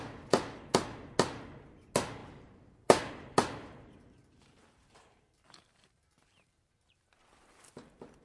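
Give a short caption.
Metal hand tool chopping into rocky soil.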